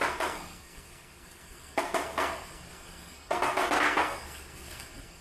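Chalk writing on a chalkboard: short bursts of tapping and scratching strokes as words are written. The first burst comes at the start, the second about two seconds in, and a longer, louder run at about three and a half to four seconds.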